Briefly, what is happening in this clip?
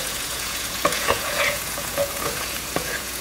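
Wooden spatula stirring and scraping shrimp, tempeh and tofu in a stone-coated frying pan, with faint sizzling under scattered light taps.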